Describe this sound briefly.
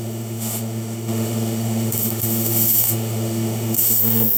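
Homemade plasma lighter, a high-voltage arc from CCFL inverter transformers, hissing across its spark gap with a steady high-pitched whine.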